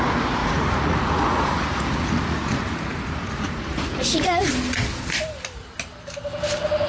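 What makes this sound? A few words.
skateboard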